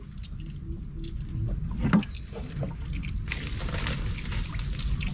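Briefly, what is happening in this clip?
Water lapping and sloshing against the hull of a small wooden boat, over a steady low rumble.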